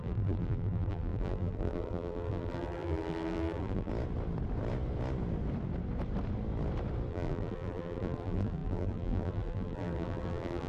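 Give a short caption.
Heavy wind rushing over the microphone of a Honda LEAD125 scooter at speed, with the drone of scooter engines underneath.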